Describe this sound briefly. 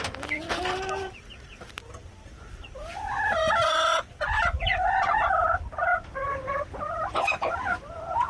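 Flock of five-week-old chicks peeping and clucking as they feed, with repeated short calls that glide down in pitch.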